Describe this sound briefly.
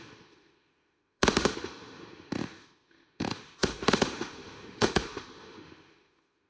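Multi-shot consumer firework cake firing: fast runs of shots launching and bursting overhead, one after another. A few short pauses fall between the volleys.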